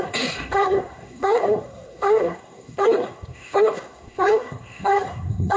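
Coonhound barking treed at the base of a tree, a steady run of short chop barks about one every three-quarters of a second: the sign that the hound has trailed a raccoon to this tree.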